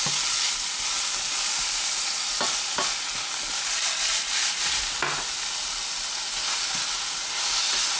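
Sorrel leaves and cherry tomatoes sizzling in olive oil in a stainless steel frying pan as a spatula stirs them. A few sharp clicks of the spatula against the pan are heard, the loudest about five seconds in.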